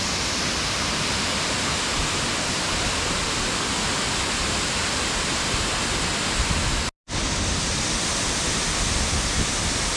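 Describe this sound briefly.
Steady rush of a jungle waterfall pouring into a plunge pool.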